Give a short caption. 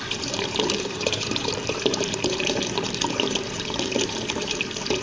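Water running out of a white PVC pipe outlet and splashing into a small garden pond: a steady trickling, splashing flow with fine crackle.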